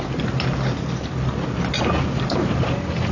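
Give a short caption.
Fresh oranges being peeled and eaten by hand: faint chewing, with scattered small clicks as the peel and segments are pulled apart.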